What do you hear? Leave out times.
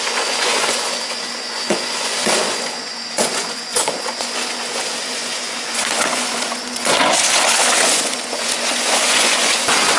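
Leaves and brush rustling and crackling as a person pushes through dense undergrowth.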